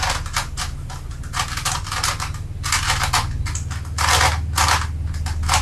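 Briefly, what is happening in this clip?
MF8 Grilles II plastic twisty puzzle being turned by hand: faint clicks and scrapes as its layers are twisted, in short groups of moves with pauses between.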